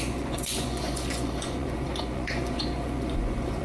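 Close-up eating of a seafood boil: a few sharp clicks and small cracks of food and shells being handled and bitten, the two loudest in the first second.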